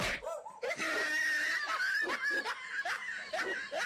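A person laughing loudly and shrieking, in a string of short bursts, with a long high-pitched squeal held for about a second and a half near the middle.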